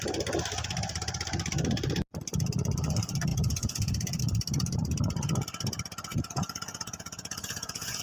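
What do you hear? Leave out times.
Small engine of an outrigger fishing boat running steadily under way.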